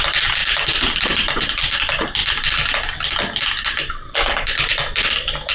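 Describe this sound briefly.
Fast, continuous typing on a mechanical keyboard fitted with lubed KTT Strawberry linear switches, an acrylic plate and Akko cherry-profile keycaps.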